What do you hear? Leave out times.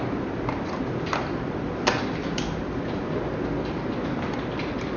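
Scattered sharp plastic-and-metal clicks as a lens is twisted onto a Canon EOS 60D DSLR body and the camera is handled: about six clicks, over steady background noise.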